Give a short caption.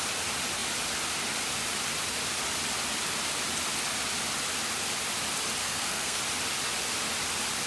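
Rain falling steadily on wet pavement, a constant even hiss with no thunder heard.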